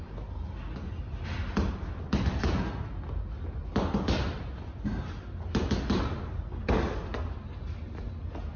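Heavy hanging punching bag being struck: a series of dull thuds, about ten, some single and some in quick twos and threes, each dying away quickly.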